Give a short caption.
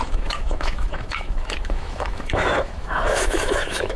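Close-miked wet eating of a sauce-glazed chicken leg: sticky lip smacks and chewing clicks.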